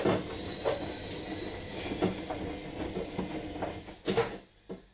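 A few sharp knocks and clatters over a steady background hum, the loudest pair near the end, after which the hum drops away.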